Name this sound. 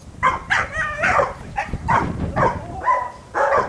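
dog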